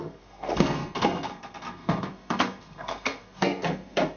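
Irregular knocks and clatters of plastic cups and containers bumping against a stainless steel kitchen sink as a small child handles them, several knocks a second, some sharper than others.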